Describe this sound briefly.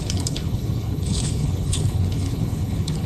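Crisp cooked bacon being crumbled by hand and dropped into a skillet of cream sauce: scattered faint crackles and light pattering over a steady low hum.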